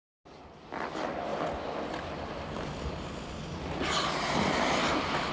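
Ice skate blades gliding and scraping on ice as a steady hiss, swelling into a louder scrape about four seconds in, with a few sharp blade strikes.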